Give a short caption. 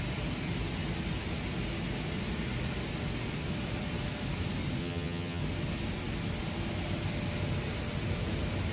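Maize flour milling machinery running steadily: a loud, even mechanical noise with a faint steady hum beneath it.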